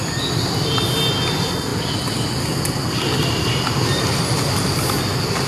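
Steady high-pitched insect drone of a tropical forest, with scattered faint clicks and a few brief faint chirps.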